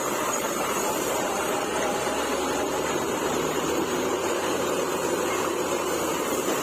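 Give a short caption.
Truck-mounted borewell drilling rig running steadily while it drills: a loud, even machine noise with no breaks.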